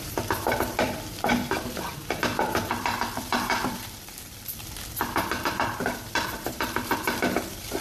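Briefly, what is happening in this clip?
Eggs sizzling in hot oil in a nonstick frying pan while a wooden spatula scrapes and taps quickly against the pan, scrambling them.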